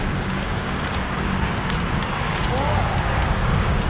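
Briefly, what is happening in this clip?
Ocean surf washing on a beach, with wind buffeting the microphone: a steady rush of noise with a heavy low rumble.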